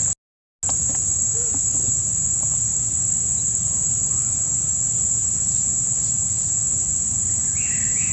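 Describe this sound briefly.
Steady high-pitched drone of insects.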